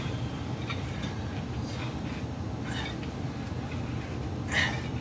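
Steady low rumble under a lifter's hissing exhales during barbell curl reps, roughly every couple of seconds. The strongest exhale comes near the end.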